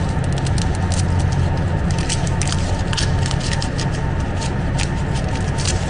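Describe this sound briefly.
Dry, papery onion skin crackling as it is peeled and scraped off with a small knife, in irregular crisp clicks, over a steady low hum.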